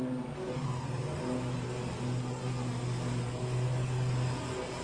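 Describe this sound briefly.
BigDog Trooper stand-on mower's engine running steadily while mowing tall weeds, its note holding an even pitch with small swells in loudness.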